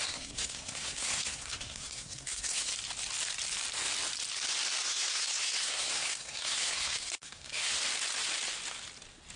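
Dry fallen leaves and twigs crunching and crackling underfoot and in the hands as dry sticks are gathered for firewood from the leaf litter, in irregular surges, with a momentary break about seven seconds in.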